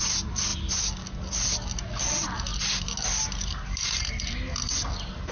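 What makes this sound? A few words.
spray bottle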